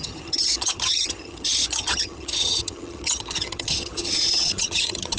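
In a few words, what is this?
cordless drill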